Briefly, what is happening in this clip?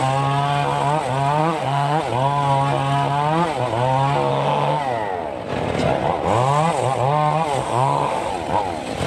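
Homemade engine-driven circular sawmill ripping a log lengthwise, its pitch wavering up and down as the blade loads in the cut.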